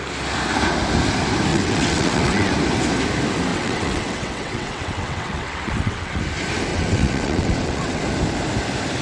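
Small Black Sea waves breaking and washing up a pebble beach, the foaming surf swelling about half a second in and again near the end, with wind buffeting the microphone.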